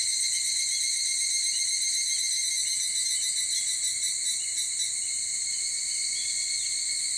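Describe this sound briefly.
A chorus of higurashi (evening cicadas, Tanna japonensis) singing: a high, rapidly pulsing trill that runs on throughout.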